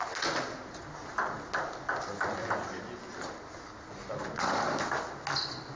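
Celluloid-type table tennis ball clicking off the table and the rubber-faced bats: a run of light, evenly spaced pings, then the sharpest hit about four and a half seconds in as a rally gets going.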